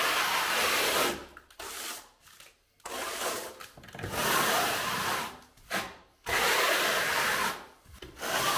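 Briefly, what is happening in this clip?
A hand float scraping thin-coat silicone render tight against the base coat of a wall, in about eight sweeping strokes.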